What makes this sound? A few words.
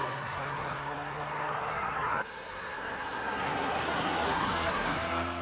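motor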